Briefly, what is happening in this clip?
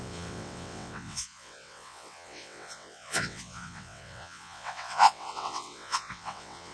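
Scattered clicks and light knocks of small metal and plastic parts as an electric mower's switch box is handled and its cover fitted.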